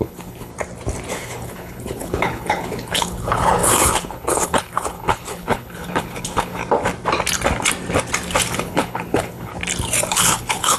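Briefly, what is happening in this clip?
Close-miked eating: chewing, sips of soup from ceramic bowls, and chopsticks clicking and scraping against the dishes, with a faint steady low hum underneath.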